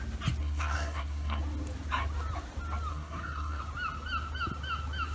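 An animal's repeated high call: short rising-and-falling notes, about three a second, beginning about two seconds in. Before it come a few soft rustles and knocks, with a steady low rumble underneath.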